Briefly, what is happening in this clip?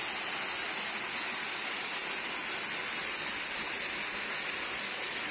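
Water rushing and splashing over rock ledges of a waterfall: a loud, steady hiss that does not change.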